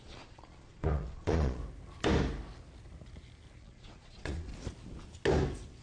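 A rubber mallet strikes the VW swing-axle spring plate and swing arm with about six dull thumps in two groups, tapping the plate round to line up its alignment marks while setting the rear ride height.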